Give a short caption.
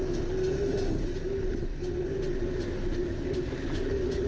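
Enduro motorcycle engine running at a steady, slightly wavering pitch while riding along a trail, with wind rumble on the microphone and faint repeated ticks.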